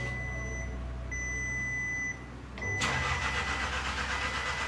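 Swapped-in VW Golf GTI Mk7 four-cylinder engine running with a low steady hum while a dashboard warning chime beeps on and off in a high tone. About three seconds in, a louder rushing noise joins.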